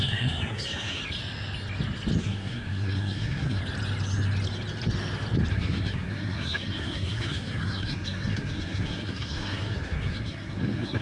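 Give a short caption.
Wetland bird chorus: many birds chirping with occasional squawks over a steady high background hum, and scattered low thumps.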